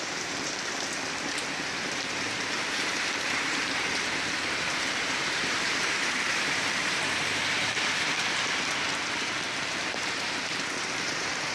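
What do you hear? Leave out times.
Heavy rain pouring onto a wet asphalt street and sidewalk.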